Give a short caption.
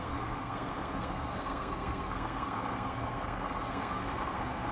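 Subway train running through the station: a steady rumble with faint high wheel squeals now and then.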